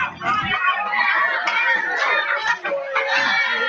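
Football crowd yelling and cheering, many voices overlapping at a steady, loud level.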